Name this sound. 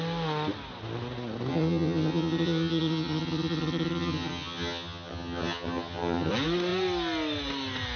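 motorcycle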